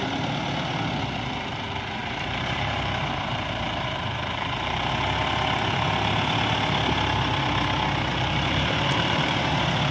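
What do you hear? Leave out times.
Ford Ranger pickup's engine running as the truck drives slowly through deep mud ruts, getting louder as it comes close.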